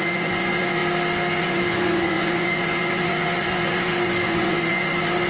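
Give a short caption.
Electric cleaning machine's motor running steadily.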